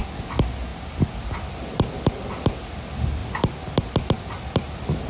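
Stylus tip tapping on a tablet's glass screen while handwriting. About a dozen short, sharp clicks come at an uneven pace over a quiet background.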